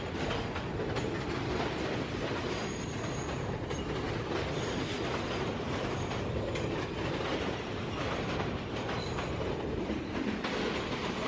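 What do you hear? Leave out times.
New York City subway train pulling out of an elevated station.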